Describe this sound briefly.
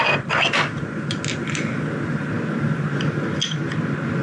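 Small objects being handled.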